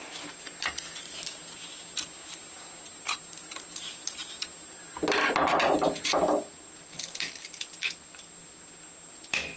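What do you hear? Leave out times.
Metal clicks and clatter of a Stanley No. 113 compass plane's steel and cast-iron parts being handled and adjusted.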